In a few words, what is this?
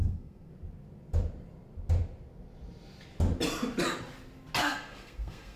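cough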